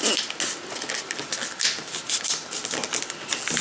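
Origami paper being folded and creased by hand: quiet rustling of the sheet, with two sharp crackles about two seconds in.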